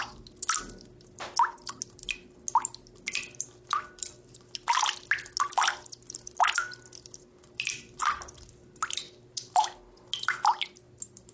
Sound effects > Natural elements and explosions
AAD WATER DRIPPING INTO WATER
Liquid gently poured into a large bowl of liquid. Rode NTG-4 and Zoom F8.
DRIPPING, DROPS, SLOW, WATER, SINGLE